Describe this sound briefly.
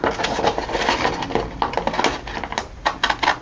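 Scissors cutting a sheet of printed scrapbook paper by hand: a run of short, irregular snips and paper crackles.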